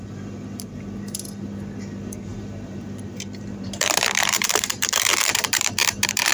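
Handling noise from the camera being moved: a harsh rustling and scraping that starts about three and a half seconds in and lasts nearly three seconds, with brief breaks. Before it there are a few light clicks over a faint steady hum.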